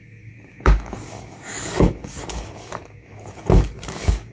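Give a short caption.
Hands handling a cardboard box of wrapped gummy candies: scattered taps and knocks on the box.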